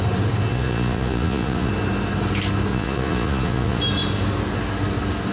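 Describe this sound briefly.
Vacuum cleaner running steadily in the next room, a constant motor hum with a faint high whine. A few short clicks and scrapes sound over it.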